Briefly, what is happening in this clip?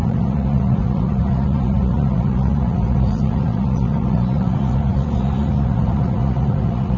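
Infiniti Q50's twin-turbo 3.0-litre VR30 V6 with a bolt-on aftermarket exhaust, droning steadily while cruising in fourth gear, heard from inside the cabin over road noise.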